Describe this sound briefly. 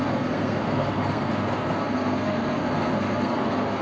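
Steady background hum and hiss of room tone, with a low drone and no distinct events.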